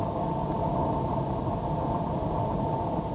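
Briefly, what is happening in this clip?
Airliner cabin noise on a night landing approach: the engines' steady rumble with a steady whine held over it.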